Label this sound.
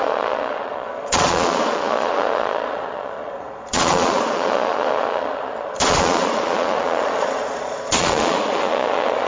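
pistol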